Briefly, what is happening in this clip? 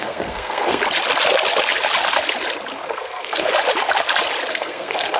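A hand swishing and splashing in fast-flowing creek water, rinsing the mud off a stone drill point, over the steady trickle of the current.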